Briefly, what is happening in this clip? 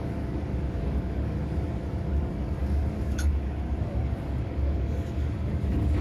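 Inside an MTR M-Train.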